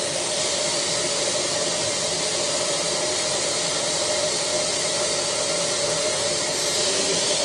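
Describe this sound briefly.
Dental suction running with a steady hiss and a steady mid-pitched whine.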